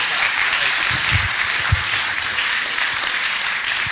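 Live audience applauding, a dense steady clapping that slowly thins out toward the end. A single low thump comes about two seconds in.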